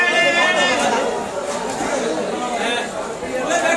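Several voices talking over one another: busy background chatter, with one voice raised high and drawn out in the first second.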